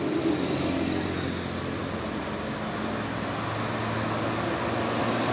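Tour coach's diesel engine pulling hard up a steep hill, its low hum building as the coach draws close near the end, with a motorcycle passing close at the start.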